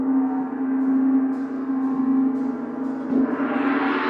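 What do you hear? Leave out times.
A handheld singing bowl is rubbed around its rim, giving one steady ringing tone that swells and wavers.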